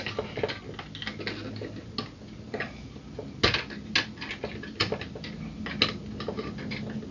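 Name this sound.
printer drum unit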